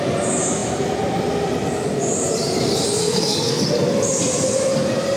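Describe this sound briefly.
Go-karts running on a karting track: a steady, loud motor drone whose pitch wavers, with several short high-pitched squeals.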